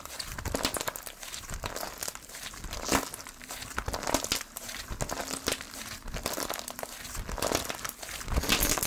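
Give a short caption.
Kokomo Slime's Big Milk Mini Melts slime being squished and pressed close to the microphone, a loud, continuous run of dense crackling and crunching pops.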